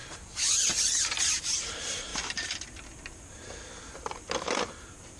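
Rustling and handling noises of fishing tackle at a seat box, with a few clicks and one sharper knock about four and a half seconds in.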